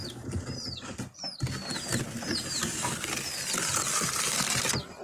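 Small birds chirping over and over in short, high, falling chirps. A soft rubbing hiss swells between about two and a half and four and a half seconds in, plausibly the scrubber working varnish over the cracked panel glass.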